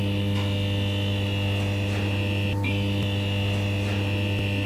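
Steady electrical mains hum, a low hum with a high whine above it, dropping out for an instant about two and a half seconds in.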